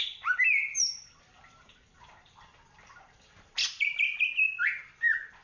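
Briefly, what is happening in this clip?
Male green leafbird (cucak ijo) singing in two rapid, varied bursts of sharp chips, whistled slurs and falling trills.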